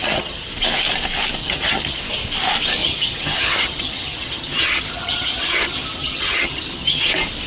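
A wide cleaver-style kitchen knife scoring a raw leg of lamb on a plastic cutting board: a run of short slicing strokes as the blade is drawn through the meat again and again.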